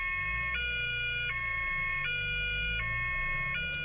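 German police car's two-tone siren (Martinshorn) sounding on an emergency run, switching between a high and a low note about every three-quarters of a second, over a low engine and road rumble.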